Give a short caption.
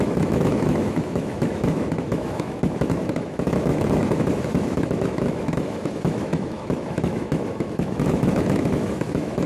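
Aerial fireworks display: shells bursting in a dense, continuous crackle and banging.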